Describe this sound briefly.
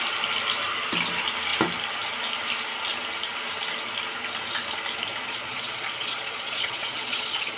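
Marinated beef pieces deep-frying in hot oil in a kadai: dense sizzling and crackling that starts suddenly as the pieces go in.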